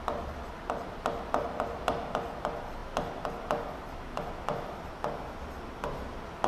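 Pen or stylus tip tapping and clicking on an interactive smart board's screen while a word is handwritten: a string of light clicks at irregular spacing.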